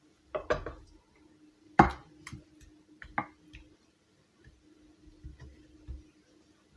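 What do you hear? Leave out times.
Kitchen handling sounds as a lasagne is layered in a baking dish: scattered clinks and knocks of utensils against dishes.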